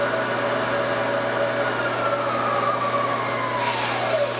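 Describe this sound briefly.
Spindle motor and drive of a Supermax YCM-16VS knee mill running forward in high gear, on a machine with a spindle gearing/timing-belt fault. A whine rises as it comes up to speed, holds steady over a dense mechanical noise.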